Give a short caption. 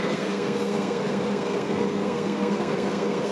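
Steady mechanical roar with a low hum, typical of a grill restaurant's smoke-extraction and ventilation fans, running evenly without a break.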